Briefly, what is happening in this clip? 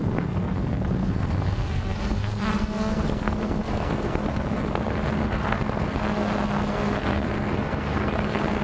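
Motors and propellers of a multirotor camera drone running loudly and steadily, with the pitch of their whine shifting up and down a few times as it manoeuvres.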